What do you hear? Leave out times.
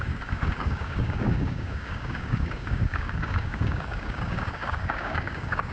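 Wind buffeting the microphone, with a continuous rumble and surging low gusts over a steady rushing haze and scattered small ticks, as from riding along at speed.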